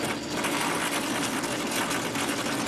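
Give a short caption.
Drill press running with a cutter bit milling a groove into a wooden board: a steady motor whir mixed with the rasp of wood being cut.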